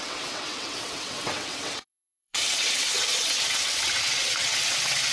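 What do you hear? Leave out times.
Hot oil sizzling as small whole fish fry in a steel wok, an even hiss with a few faint crackles.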